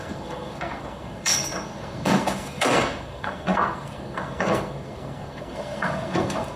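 A handful of short knocks and clicks from parts being handled at the engine mount where the Honda CX500's engine meets the frame, the loudest about two and a half seconds in.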